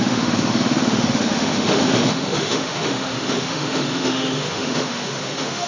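An engine running at a steady low hum, breaking into shorter, uneven tones about halfway through, with a few faint clicks.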